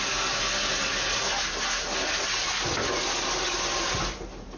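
Food sizzling in a hot frying pan, a steady hiss with a couple of light utensil clicks about three and four seconds in; it cuts off suddenly a little after four seconds.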